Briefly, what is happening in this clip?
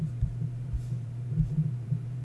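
Steady low electrical hum.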